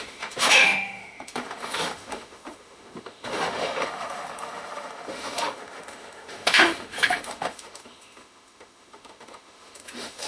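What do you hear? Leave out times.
Old, rotted steel transmission cooler lines being twisted and tugged out of their fittings on an Allison transmission: irregular metallic clicks, rattles and scraping.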